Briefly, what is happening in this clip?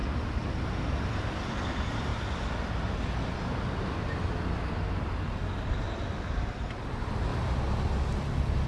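City road traffic: diesel semi trucks and cars driving past, their engines giving a steady low drone over tyre noise.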